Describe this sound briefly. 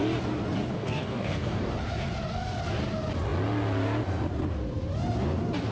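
Monster truck engine revving hard, its pitch swinging up and down over and over.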